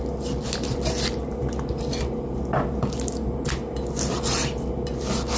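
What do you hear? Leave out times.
Kitchen cooking sounds: scattered light clicks and scrapes of utensils against dishes or a pan.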